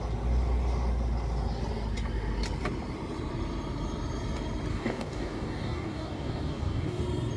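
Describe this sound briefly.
Pressurised blowtorch running steadily while it heats a ladle of metal scraps.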